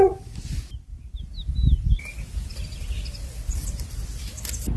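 A short animal call just after the start, then a few quick high bird chirps, over a low outdoor rumble such as wind on the microphone.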